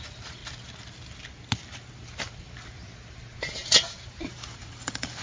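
Lettuce leaves snapped off by hand and handled in a metal colander: scattered snaps and rustles, with the sharpest click about four seconds in.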